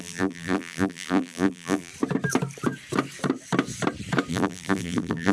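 Drum beaten in a fast, steady dance rhythm, about three to four strikes a second.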